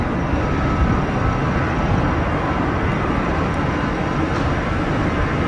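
Airbus A321 jet engines running as the airliner rolls along the runway: a steady rumble with a faint high whine.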